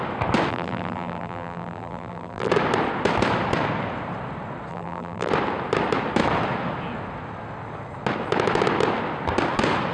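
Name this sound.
fireworks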